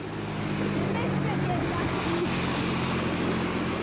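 A shallow river rushing over stones, growing louder over the first second and then steady, with a low steady hum underneath.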